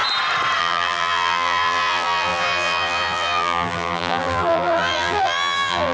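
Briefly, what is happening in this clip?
Indoor volleyball play on a hardwood gym floor: ball hits, shoes squeaking on the court and players' shouts and calls, echoing in a large hall.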